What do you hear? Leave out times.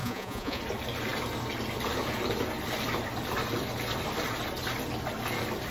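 Bathtub faucet running, a steady stream of water pouring into the tub.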